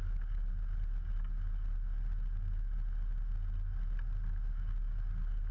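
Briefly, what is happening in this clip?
Ikarus C42 ultralight's 100 hp Rotax 912 flat-four engine and propeller running steadily on the ground, holding one even note with no change in throttle.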